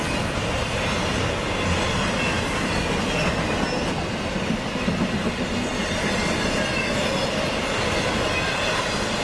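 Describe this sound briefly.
CSX double-stack intermodal train's container well cars rolling past: a steady loud noise of steel wheels on the rails, with faint high squealing tones from the wheels.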